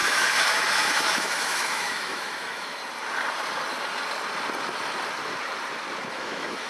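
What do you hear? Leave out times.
John Deere 8295R tractor running under load as it pulls an Amadas SPC-6 stalk puller/chopper through cotton stalks.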